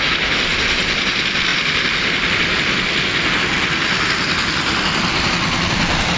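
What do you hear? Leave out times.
A steam-hauled passenger train passing close at speed, its carriage wheels clattering over the rail joints.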